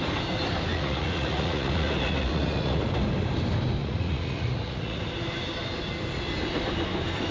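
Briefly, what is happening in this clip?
Double-stack intermodal freight train passing at trackside: the steel wheels of its container-laden well cars rolling on the rails in a loud, steady rumble.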